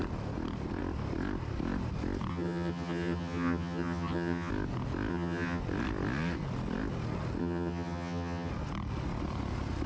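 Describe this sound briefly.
Dirt bike engine being ridden hard along a trail.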